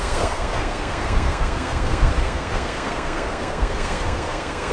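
Wind buffeting the microphone with a steady, uneven low rumble, over the rushing wash of the sea.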